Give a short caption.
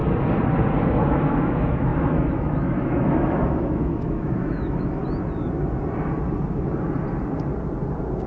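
An Airbus A320's two jet engines at takeoff power during the climb-out: a broad, steady rumble that slowly fades and loses its higher tones as the aircraft draws away.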